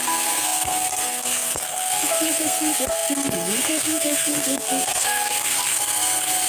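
Sliced onions, garlic, ginger and green chillies sizzling in hot mustard oil in a wok, stirred with a spatula that scrapes the pan and knocks against it a few times. They are being lightly fried until they turn brown.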